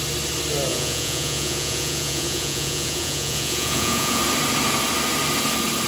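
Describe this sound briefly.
Belt grinder running with a steady motor hum while a steel spear head is pressed against the belt.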